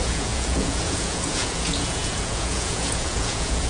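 Hot mustard oil sizzling steadily in a kadhai as whole dried red chillies, garlic and cumin seeds are roasted in it for a tadka.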